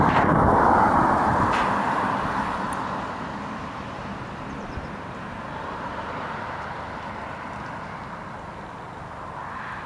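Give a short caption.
A road vehicle passing close by.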